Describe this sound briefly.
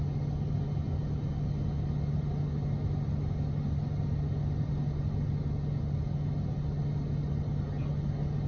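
Kodiak 100's Pratt & Whitney PT6A turboprop engine and propeller droning steadily, heard from inside the cockpit on approach, with a strong low hum from the spinning propeller.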